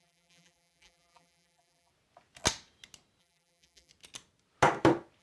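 Hands and tools working on a 3D printer on a table: scattered small clicks, a sharp click about two and a half seconds in, then two loud clacks close together near the end.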